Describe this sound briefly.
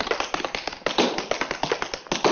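Tap dancing: the metal taps of tap shoes striking a hard floor in a fast, continuous stream of sharp clicks.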